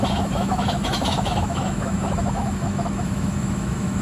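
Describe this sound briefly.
White-breasted waterhen calling.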